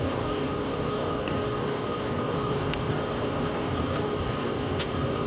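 Steady hum of running lab equipment with a few faint steady tones in it, and about four faint clicks of a small vial and pen being handled while a label is made.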